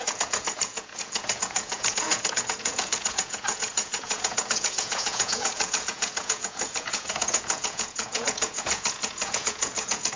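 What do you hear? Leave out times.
Wooden and metal automaton mechanism worked by hand: gears, cams and levers clattering in a fast, continuous run of clicks.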